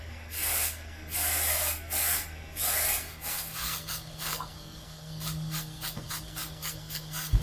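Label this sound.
spray paint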